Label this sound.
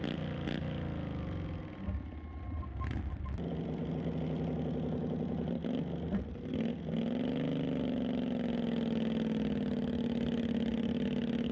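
garden tractor engine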